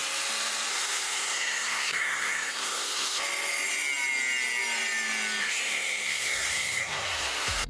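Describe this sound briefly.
Two short bursts of stick-welding crackle, after small metal clicks from working a nut on a threaded rod in a vise.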